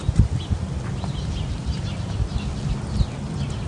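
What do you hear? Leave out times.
Low rumble of wind on the phone's microphone, with footsteps on asphalt and small birds chirping now and then.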